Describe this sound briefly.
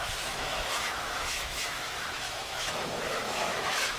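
Flying Pig high-velocity dog-grooming dryer blowing hot air through its hose onto a wet motorcycle: a steady, loud rush of air whose tone shifts as the nozzle is moved over the bike.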